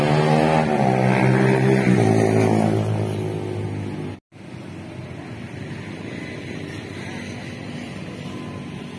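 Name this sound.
vehicle engine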